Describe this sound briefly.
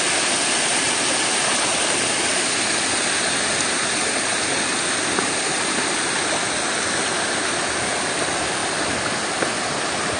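Water spilling over a stone masonry step of a dam wall and splashing onto the rock below.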